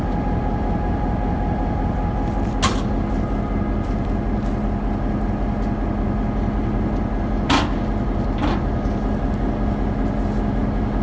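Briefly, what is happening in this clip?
EMD GP38-2 diesel-electric locomotive, with its 16-cylinder EMD 645 engine, idling close by as a steady drone.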